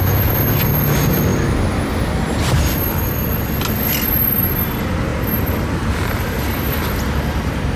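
Steady low rumble of a car and surrounding traffic heard from inside the car's cabin, with a single sharp click about two and a half seconds in.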